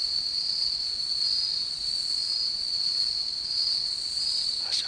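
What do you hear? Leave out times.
Steady insect chorus holding one high pitch without a break.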